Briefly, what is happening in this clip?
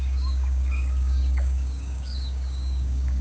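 Outdoor ambience: wind buffeting the microphone in a low, gusting rumble.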